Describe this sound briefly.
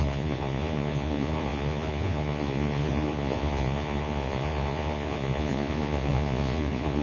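Passenger train running along the track, heard from inside the carriage: steady running noise of the wheels on the rails.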